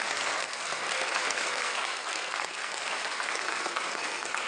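Congregation applauding, many hands clapping at once in a steady, loud ovation.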